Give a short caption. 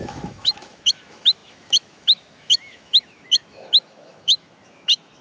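Small songbird chirping at the nest.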